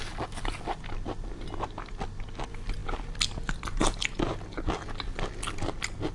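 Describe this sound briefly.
Close-miked chewing and biting of a large shrimp: wet mouth sounds with many small sharp clicks all through.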